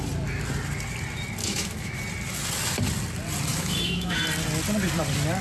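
One sharp chop of a heavy fish-cutting knife striking the wooden chopping block about halfway through, with a lighter knock a little earlier, over a steady background of market voices.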